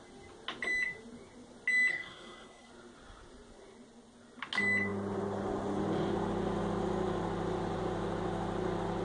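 Cookworks microwave oven on a test run with its blown high-voltage fuse bypassed. Two short keypad beeps sound as the time is set. A click and beep follow as it starts, and the oven runs with a steady low mains hum for about five seconds without trouble. It beeps again as it stops near the end.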